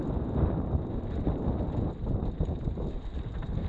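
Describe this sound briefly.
Wind buffeting the microphone of a moving camera: a loud, steady rumble with scattered rattles.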